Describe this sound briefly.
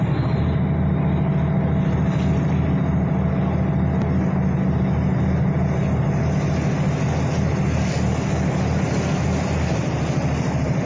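Engine of a Chao Phraya river ferry running steadily under way, a low drone with water and wind rushing over it.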